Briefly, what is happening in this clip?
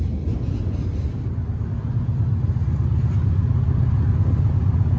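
A train rumbling past close by, its low rumble slowly growing louder.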